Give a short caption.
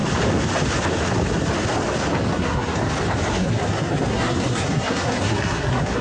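Pakistan Railways passenger train, the 102 Down Subak Raftar, running at speed, heard from on board: a steady rumble of wheels on the rails.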